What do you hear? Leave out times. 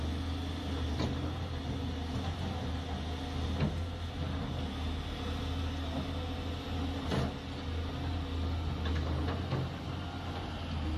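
Volvo EC240 excavator's diesel engine running steadily with a deep hum, with sharp knocks now and then.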